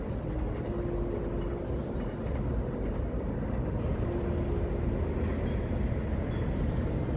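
Steady low rumble of engine noise.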